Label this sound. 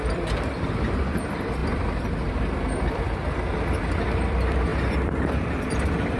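vehicle interior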